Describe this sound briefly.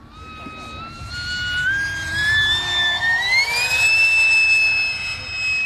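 Electric ducted-fan impeller of an F-18 model jet whining as the jet makes a low pass. The high whine climbs in pitch and loudness in steps, holds steady.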